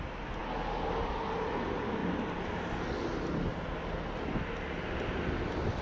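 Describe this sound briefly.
Riding noise on a Xiaomi Mi Pro 2 electric scooter moving along a road at speed: wind rushing over the microphone and a steady rumble of the tyres on the asphalt, swelling a little now and then.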